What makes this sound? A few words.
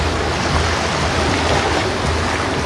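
waves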